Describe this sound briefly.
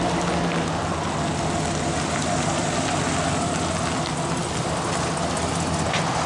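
The 2010 Chevrolet Silverado 2500HD's 6.0-litre gasoline V8 running.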